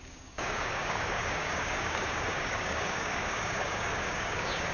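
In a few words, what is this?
insects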